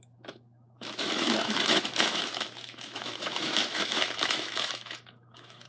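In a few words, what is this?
plastic bag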